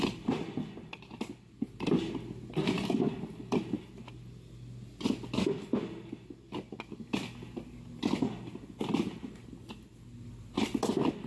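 Husked coconuts knocking and clattering against one another as they are picked up by hand and tossed from a heap. The knocks come irregularly, singly and in quick clusters.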